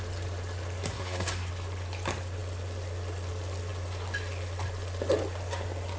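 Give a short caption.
Metal tongs and a ladle clinking and scraping in a wok as crab pieces are lifted out of simmering sauce into a bowl, with scattered knocks.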